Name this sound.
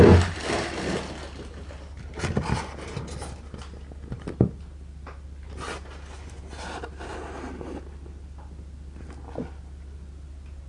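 cellophane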